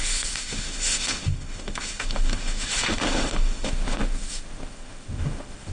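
Papers and a book being gathered up on a lectern: rustling with light knocks and one sharp click a little under three and a half seconds in. Footsteps walking away near the end.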